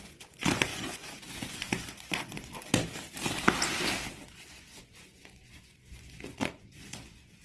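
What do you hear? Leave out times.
Plastic bubble-wrap packaging crinkling and rustling as it is handled and cut open with scissors, in irregular bursts with sharp clicks and crackles and short pauses between.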